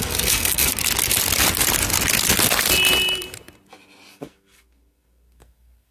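Thin plastic carrier bag being handled, rustling and crinkling with many sharp crackles. The rustling stops after about three and a half seconds, leaving quiet with a couple of faint taps.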